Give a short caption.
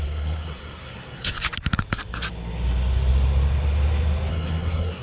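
Fingers scraping through loose soil in a freshly dug hole to pull out a coin.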